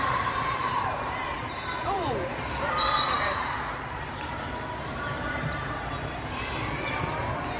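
Indoor volleyball hall din: steady crowd chatter, with balls thudding and shoes squeaking on the court.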